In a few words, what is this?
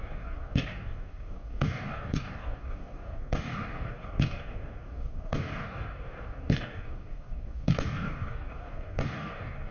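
firework battery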